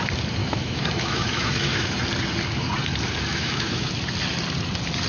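Water running from a yard hydrant spout and splashing steadily onto gravel and cupped hands as a face is rinsed, with a few small splashes and clicks.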